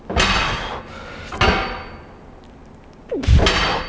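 Steel isometric testing bar knocking against the frame it is racked in as it is pushed up into in a max isometric lunge effort: three sharp metallic clanks, each ringing briefly.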